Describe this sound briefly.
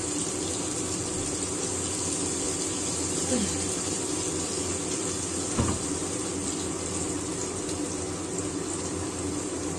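Chopped shallots, garlic, chilli and tomato sizzling steadily in oil and sweet soy sauce in a wok.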